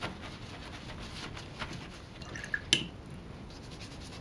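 Wet paintbrush stroking damp paper and a tissue dabbing the wet colour, soft brushing and squishing sounds, with one sharp click about three seconds in.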